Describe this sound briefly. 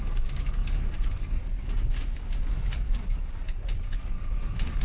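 Bus running on a rough road, heard from inside: a low engine drone with rattles and knocks from the body, as it passes close beside trucks.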